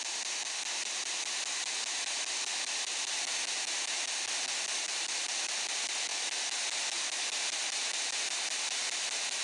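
Steady, loud static hiss from a spirit box's small loudspeaker, a radio scanning through stations, with no voice coming through.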